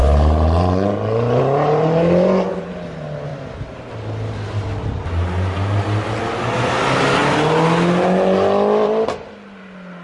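Mini John Cooper Works GP's turbocharged four-cylinder engine revving hard as the car accelerates away, the pitch climbing for a couple of seconds, easing back, then climbing again for about three seconds. Near the end the sound stops abruptly, leaving a fainter falling engine note.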